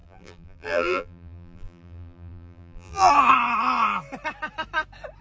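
Young men's voices without words: a short cry about half a second in, then a loud, drawn-out groan falling in pitch near the middle, followed by short rapid bursts of laughter.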